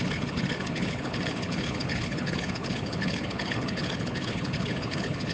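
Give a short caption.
Ford Trimotor's radial engines running steadily at idle.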